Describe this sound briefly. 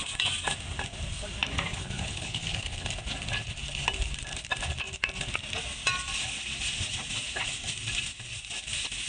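Ginger sautéing in hot oil in a stainless steel pot, a crackling sizzle with scattered clicks.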